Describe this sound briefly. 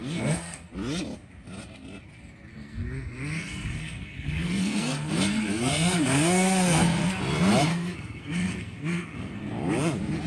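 Motocross dirt bike engines revving up and down through the gears as the bikes ride the track.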